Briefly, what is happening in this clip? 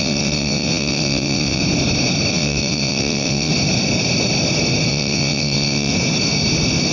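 Night-time outdoor ambience: a steady chorus of insects trilling in a few high pitches over a low, even rumble.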